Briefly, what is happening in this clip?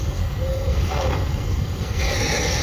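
Spoon stirring noodles in a metal camping mug, with a few sharp clicks and a brief hiss over a steady low rumble.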